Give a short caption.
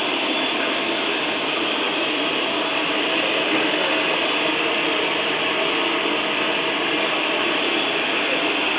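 Steady whirring drone of a running motor-driven blower, unbroken and even in level.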